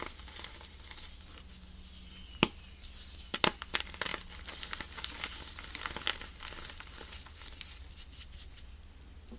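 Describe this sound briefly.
Charcoal-powdered gym chalk blocks snapped and crumbled by hand into a bowl of water: sharp cracks as the blocks break over a steady crackling of chalk pieces crumbling wet under the fingers.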